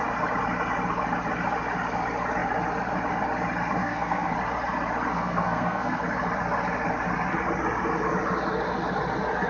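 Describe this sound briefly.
World Star WS7.0 Plus combine harvester's diesel engine running steadily at a constant speed.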